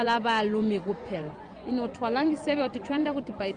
Freedom Square, Binga, Zimbabwe - today is an important day for women....
a statement by Sihle Dlamini of the Ministry of Women Affairs (ChiTonga/ English)
recordings from the first public celebration of International Women’s Day at Binga’s urban centre convened by the Ministry of Women Affairs Zimbabwe